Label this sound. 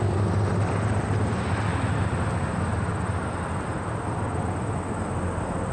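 aircraft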